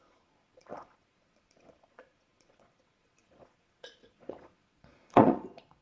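A person drinking water from a glass: a few separate swallows and gulps, then a louder breath out near the end.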